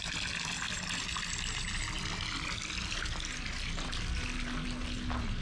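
Steady pouring and trickling of fresh running water fed into an ornamental carp pool.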